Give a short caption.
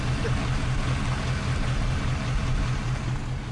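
A vehicle engine idling, a steady low hum with an even hiss over it.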